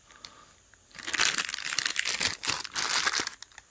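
Thin clear plastic bags crinkling as they are handled. The bags hold bicycle hub parts. The crinkling starts about a second in and stops shortly before the end.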